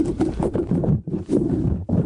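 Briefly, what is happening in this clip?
Hands rubbing, scratching and squeezing a rubbery spiky squishy ball close to the microphone, a dense, rapid run of rubbing and scraping strokes with the strands rustling.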